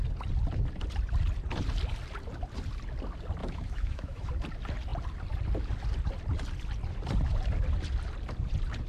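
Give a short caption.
Wind buffeting the microphone, with water splashing and slapping against the hull of a Hobie Passport 12 kayak under way on choppy sea.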